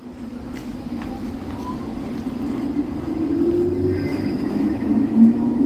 Soundscapes > Urban
final tram 33
tram, hervanta, finland